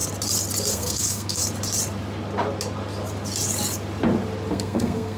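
Wire whisk scraping and beating cake batter in a stainless steel mixing bowl. In the second half come several sharp knocks against the bowl that leave it ringing briefly.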